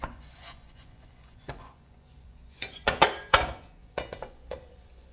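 Metal roasting tray and enamel pot knocking and clattering against each other as roasted vegetables and juices are tipped from the tray into the pot. There are scattered knocks, with a loud cluster of several knocks a little past the middle.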